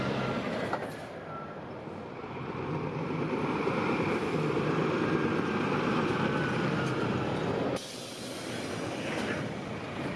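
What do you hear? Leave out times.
Scania articulated trucks driving past at road speed: diesel engines running under the hiss of tyres on the road, in several shots that cut abruptly from one to the next.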